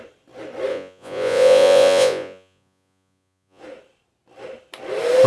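Turbo Power Twin Turbo 3200 blow dryer switched on and off repeatedly on its newly replaced power switch: short blips of blowing air, a run of about a second and a half whose motor whine rises and then falls away, a second of quiet, two more quick blips, then it runs again from about four and a half seconds in. The new switch is working, starting and stopping the dryer on command.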